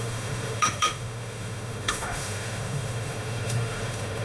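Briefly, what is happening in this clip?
Metal spatula scraping and clinking against a wok and a ceramic bowl as a meat sauce is scooped out.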